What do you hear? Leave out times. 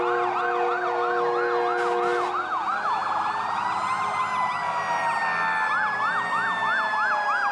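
Several fire engine sirens sounding at once as the trucks pass, mixing slow rising-and-falling wails with fast yelps.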